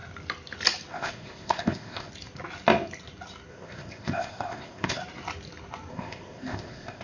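Spatula scraping and tapping against a bowl and a non-stick pan as crushed soaked rice is tipped into boiling milk: quiet scattered clicks and soft knocks, the loudest about three seconds in.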